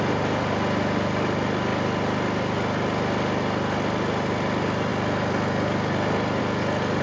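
Honda EU2000i inverter generator's engine running steadily, loud and close.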